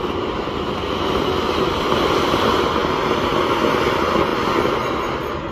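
Ground fountain fireworks (anar) spraying sparks: a steady crackling hiss that swells about a second in and falls away near the end.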